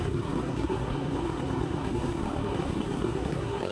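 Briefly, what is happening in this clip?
Dirt bike engine running hard while riding, the revs rising and falling throughout.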